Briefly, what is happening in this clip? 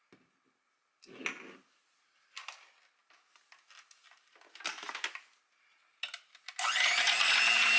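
Electric hand mixer with twin wire beaters whipping cream in a glass bowl.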